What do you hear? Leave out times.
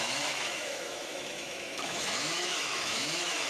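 Small engine revving in short throttle blips, its pitch sweeping up and back down several times over a loud running drone: a chainsaw being revved.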